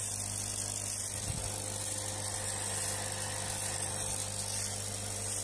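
DIY CO2 laser engraver running while it engraves a photo into plywood: a steady electric hum with a high hiss from the air assist.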